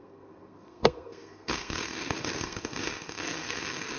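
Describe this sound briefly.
A single sharp knock.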